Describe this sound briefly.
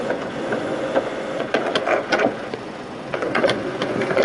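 Sony CDP-C325 carousel CD player's drawer mechanism running faintly and steadily as the drawer is ejected.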